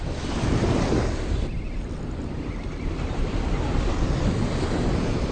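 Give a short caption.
Small waves washing in and breaking at the water's edge, with wind buffeting the microphone.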